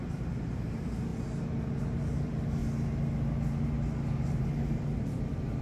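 Steady low hum and air noise of a supermarket's refrigerated drink coolers and ventilation, with a droning tone coming in about a second in.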